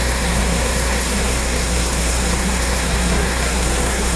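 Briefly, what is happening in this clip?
Honda GX200 single-cylinder engine of a Dewalt DXPW3625 gas pressure washer running steadily at raised throttle, driving its triplex pump. Over it is the steady hiss of the turbo nozzle's high-pressure water jet striking concrete.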